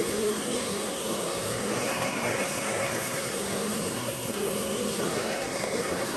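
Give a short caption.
Lindhaus Diamante upright vacuum cleaner running on carpet.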